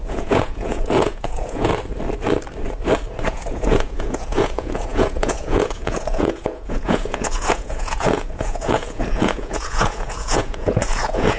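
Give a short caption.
Close-up biting and chewing of frosty, snow-like ice chunks.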